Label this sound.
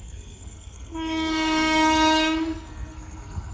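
train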